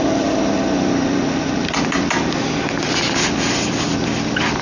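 A cat growling low and steady. About two seconds in come a few sharp clicks, and a brief rush of noise follows about a second later.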